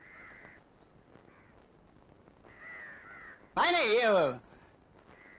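A man's loud, drawn-out shouted call about three and a half seconds in, its pitch wavering and then dropping at the end, over a faint low background.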